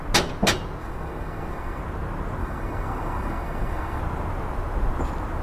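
Two sharp clicks about a third of a second apart, just after the start, over a steady low rumble of outdoor noise.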